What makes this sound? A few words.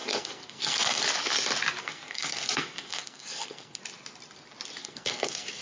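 plastic wrapper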